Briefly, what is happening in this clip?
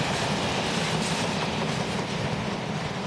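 Freight train passing at speed behind a Class 67 diesel locomotive: a steady loud rumble of tank wagons running over the rails.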